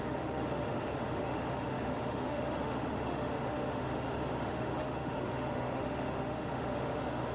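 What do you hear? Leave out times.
Fire engine's diesel engine running steadily at the fire scene, with a faint high whine over it, the apparatus set up with a hose line laid out.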